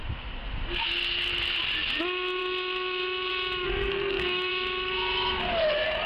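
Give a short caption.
Steam locomotive whistle blown as a steam train runs into the station.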